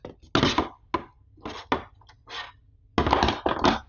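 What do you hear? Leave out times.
Hands handling a laptop's white plastic power adapter and its coiled cables over a moulded box tray.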